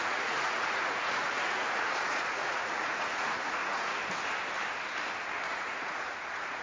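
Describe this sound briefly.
Audience applauding.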